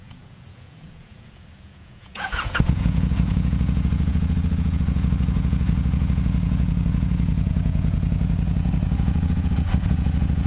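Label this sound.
vehicle engine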